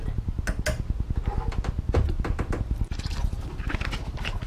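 Plain water being poured from a plastic gallon jug into a car radiator's filler neck to top it off, with a few sharp clicks and knocks of handling in the first second and the pour running in the second half.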